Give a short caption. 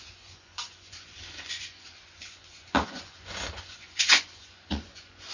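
Small clicks and light knocks of hands handling small craft objects on a work table.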